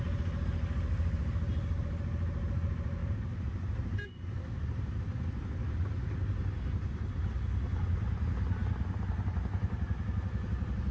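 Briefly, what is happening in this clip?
Auto-rickshaw's small engine running steadily under way, heard from inside the open cabin, with a steady hiss of rain and tyres on the wet road.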